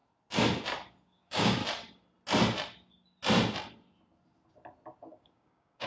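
A hammer striking a hand impact driver on a stuck field-coil retaining screw in a dynamo casing: four sharp metallic blows about a second apart, a few small clicks, then one more blow. The screw does not give.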